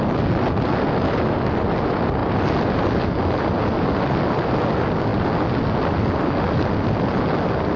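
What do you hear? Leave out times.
Steady wind rushing over the microphone of a camera moving at speed down a road, with no engine tone heard.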